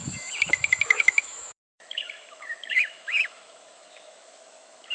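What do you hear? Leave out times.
Small birds chirping and twittering in short repeated phrases, with a steady faint hum underneath.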